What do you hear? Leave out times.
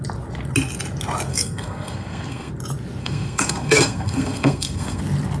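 Metal fork clinking and scraping against a ceramic dinner plate: a few sharp clinks.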